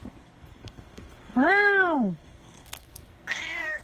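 Domestic cat meowing twice: a loud, drawn-out meow that rises and then falls in pitch about one and a half seconds in, then a shorter, quieter, hoarser meow near the end.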